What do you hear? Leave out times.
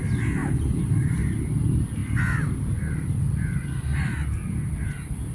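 Crows cawing again and again, short calls coming several at a time, over a steady low rumble.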